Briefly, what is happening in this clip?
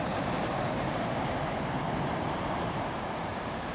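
Small sea waves breaking and washing over a stony shore.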